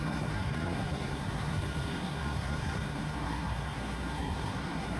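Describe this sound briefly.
Altoz TSX561 stand-on tracked mower running steadily with its cutting deck engaged, mowing thick wet grass.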